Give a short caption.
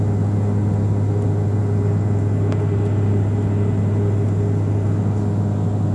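Bombardier Q400's Pratt & Whitney PW150A turboprops and six-bladed propellers heard from inside the cabin while climbing after takeoff: a loud, steady low drone with a strong propeller hum.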